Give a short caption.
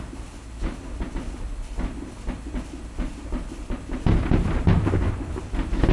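Aerial fireworks bursting.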